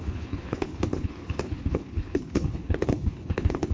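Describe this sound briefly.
Aerial fireworks display.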